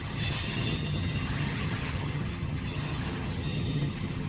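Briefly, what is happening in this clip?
Double-stack intermodal freight train's container cars rolling past: a steady rumble of steel wheels on rail.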